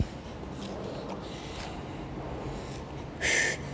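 A single low thud about a quarter second in, from a person dropping his hands to the floor to go into a plank, then quiet room noise. Near the end comes a short, sharp breathy exhale.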